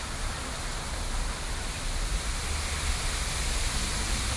zhongshan easten second road, Huangpu District - in the park
The woman in charge of pulling carts clean sweep, The Bund (Wai Tan), The pedestrian, Traffic Sound, Binaural recording, Zoom H6+ Soundman OKM II